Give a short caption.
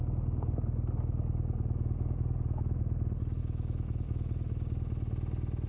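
BMW R nineT Scrambler's 1170 cc boxer twin running as the bike slows off the road.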